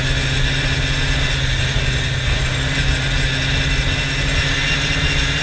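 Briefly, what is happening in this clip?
Quad bike (ATV) engine running steadily while riding along a road, heard from the seat.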